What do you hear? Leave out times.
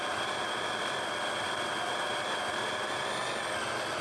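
Electric hand-blender mini chopper running continuously, its motor whining steadily as the blades grind raw fish chunks into paste.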